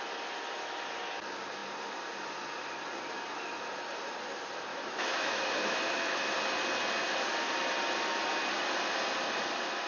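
Steady hiss of spraying water, jumping louder about halfway through.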